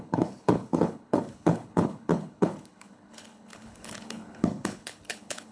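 Plastic colour pens being handled and knocked together against the desk: a run of sharp taps about three a second, quieter for a moment after about three seconds, then one more knock and lighter, quicker clicks near the end.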